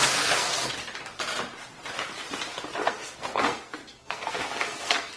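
Brown paper mailer crinkling and rustling as it is handled and opened, in uneven crackles.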